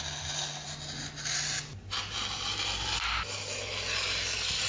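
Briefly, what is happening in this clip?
Utility knife blade being drawn through thick leather on a plastic cutting board: a series of rasping, scraping cutting strokes.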